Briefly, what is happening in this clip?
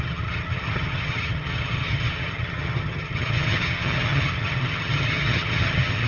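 Skis sliding and scraping over packed snow, with wind rushing over a GoPro action camera.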